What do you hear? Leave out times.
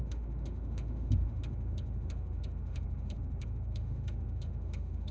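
Car driving on a town road, heard from inside the cabin: a steady low rumble of engine and tyre noise.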